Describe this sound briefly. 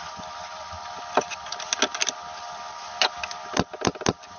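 Pine slats and small wooden spacers being handled and laid onto a wooden crate: irregular light wood-on-wood knocks and clatters, some in quick clusters, over a steady hum.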